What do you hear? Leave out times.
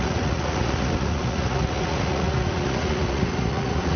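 Motorcycle riding along at speed: a steady rush of wind over the microphone with the engine's hum underneath, its pitch drifting slowly.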